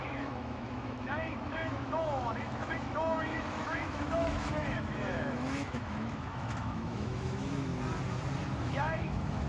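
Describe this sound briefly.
Street stock race car engine running steadily around a dirt speedway, under a crowd's many overlapping voices and shouts.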